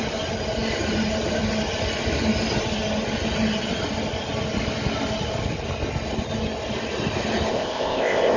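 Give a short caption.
Intermodal container train's wagons rolling past at speed.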